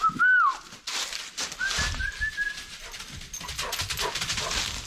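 A short, loud whistle that arches up and falls away at the end, then a longer level whistled note about two seconds in. Rustling footsteps through dry fallen leaves follow as a dog runs along the path.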